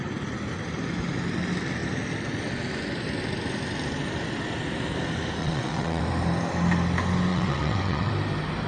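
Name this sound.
vehicle engine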